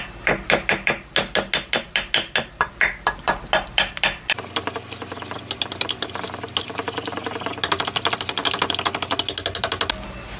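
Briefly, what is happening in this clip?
Chopsticks striking the inside of a ceramic baking dish while mashing soft tofu into raw eggs.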